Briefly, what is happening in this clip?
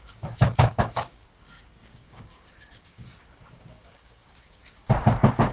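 Intermittent rubbing and scraping as a paper template is handled and traced onto a rusty steel saw blade.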